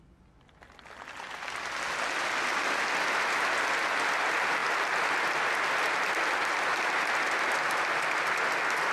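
Audience applauding: the clapping starts about half a second in and quickly swells to a steady, dense ovation.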